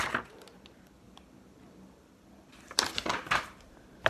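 Packaging crinkling and rustling as a shrink-wrapped DVD case is handled and pulled out of its white wrapping; a short stretch of crinkling at the start, a near-quiet pause, then another brief spell of crinkling about three seconds in.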